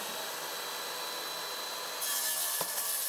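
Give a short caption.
Makita circular saw running with a faint steady whine.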